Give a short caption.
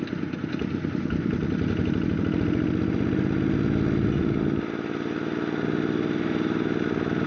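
Two-wheel walking tractor's single-cylinder diesel engine running steadily under load, straining to drag a loaded rice trailer through deep, sticky mud.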